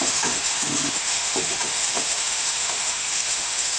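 Battered banana fritters sizzling steadily in hot oil in a frying pan.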